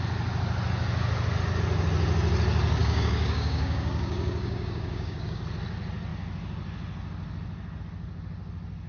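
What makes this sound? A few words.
floatplane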